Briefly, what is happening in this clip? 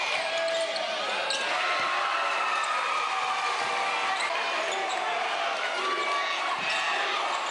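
Basketball game in a gymnasium: a ball bouncing on the hardwood floor amid a steady din of crowd and player voices, with occasional shouts echoing in the hall.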